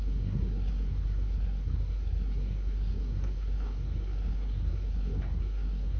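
Steady low rumble of a truck's diesel engine and running gear, heard inside the cab as it drives.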